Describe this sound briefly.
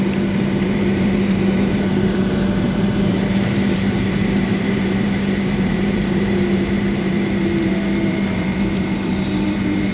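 Boeing 757's jet engines running at low power on the ground, heard from inside the cabin over the wing: a steady drone with a strong low hum and fainter higher tones that slowly drift up and down.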